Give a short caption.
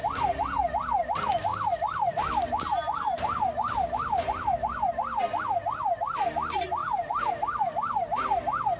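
Ambulance siren in a fast yelp.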